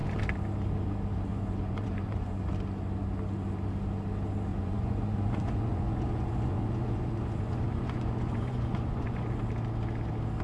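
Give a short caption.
Car engine running steadily under load as the car climbs a hill.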